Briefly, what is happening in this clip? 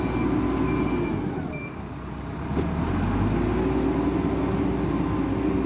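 Hidromek 102B backhoe loader's diesel engine revving up and dropping back over and over as it works through its loading cycles.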